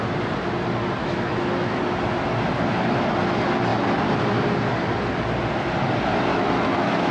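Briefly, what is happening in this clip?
Steady hum and rush of an MTR M-Train standing at a platform with its doors open, its ventilation and on-board equipment running, with a faint steady tone in it.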